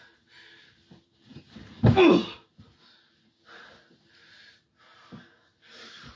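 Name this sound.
breathing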